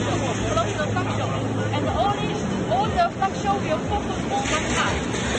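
Crowd chatter in a busy exhibition hall, with overlapping voices over a noisy background and a steady low hum that stops about one and a half seconds in.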